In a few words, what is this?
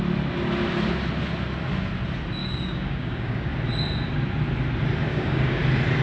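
traffic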